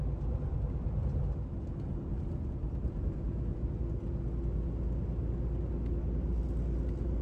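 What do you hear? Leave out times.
Cab of a Kenworth semi-truck at highway speed: a steady low drone of engine and road rumble.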